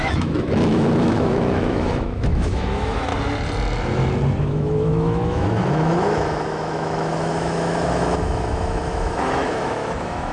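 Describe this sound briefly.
A montage of Cadillac V-Series cars, a prototype race car and a sports sedan, at full throttle. Their engines rev up hard and drop in pitch at each upshift, again and again.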